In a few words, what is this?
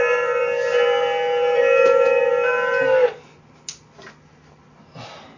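tone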